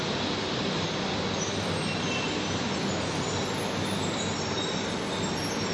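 200 series Shinkansen train rolling slowly past as it comes in to stop, a steady even rumble and hiss of wheels on rail.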